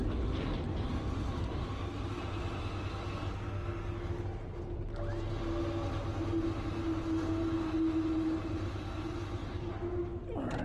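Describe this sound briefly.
Pickup truck engine running as it slowly maneuvers a gooseneck dumpster trailer.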